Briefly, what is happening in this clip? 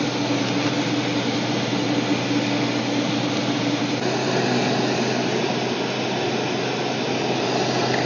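Steady mechanical hum with a noisy hiss, as from a running fan or appliance.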